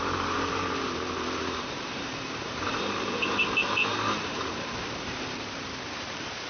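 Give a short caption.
Yamaha Ténéré 250's single-cylinder engine running in slow traffic, revving up several times as the bike pulls away, over the general noise of surrounding traffic.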